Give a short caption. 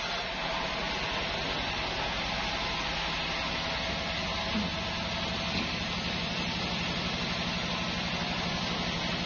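Band sawmill running and sawing lengthwise through a wadang log, a steady mechanical noise of the blade and drive with the wood being cut.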